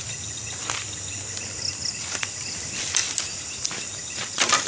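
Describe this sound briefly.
Dry bamboo stalks cracking and knocking as they are pulled out of a tangle of dry brush.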